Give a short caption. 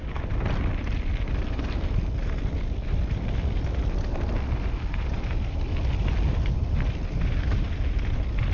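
Wind buffeting a helmet-mounted camera's microphone while a mountain bike rolls fast down a dirt and gravel trail, with tyre noise and scattered clicks and rattles from the bike.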